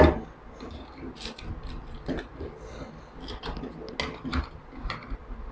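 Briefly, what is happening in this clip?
Scattered plastic and metal clicks and knocks from hands handling a helping-hands magnifier soldering stand: its plastic battery base and its metal clip arms.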